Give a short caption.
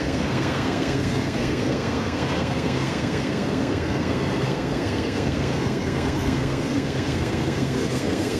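Intermodal freight train of trailer flatcars and double-stack container cars rolling past: a steady rumble of steel wheels on rail with clicking over the rail joints.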